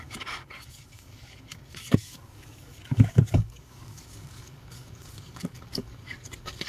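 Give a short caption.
Paper and stickers being handled on a desk: irregular scraping and rubbing, with scattered sharper taps and clicks, several of them louder than the rest.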